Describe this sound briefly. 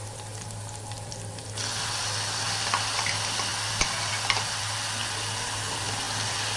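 Peeled okra pods, okra seeds and cumin frying in hot oil in a kadhai, stirred with a spatula that scrapes and taps the pan now and then.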